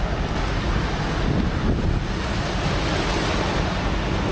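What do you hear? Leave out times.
Steady rush of the Rhine Falls' water, heavy and continuous, with wind buffeting the microphone.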